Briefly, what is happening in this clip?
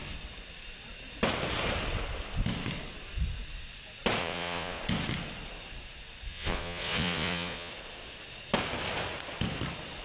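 Fireworks display.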